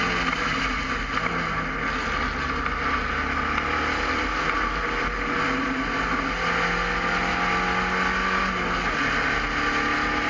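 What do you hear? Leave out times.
Spec Racer Ford Gen 2's four-cylinder engine, heard onboard, running hard at racing speed.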